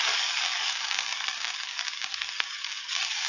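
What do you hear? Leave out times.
Food frying in hot oil in an iron kadai over a wood fire, stirred with a metal spoon.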